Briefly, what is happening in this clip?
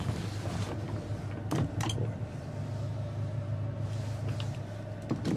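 Motorboat engine idling with a steady low hum.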